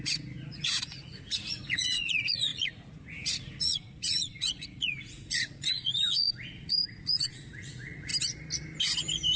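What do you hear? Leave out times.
Oriental magpie-robin singing a long, unbroken run of loud, sharp whistles, chirps and fast trills, fired off in rapid volleys.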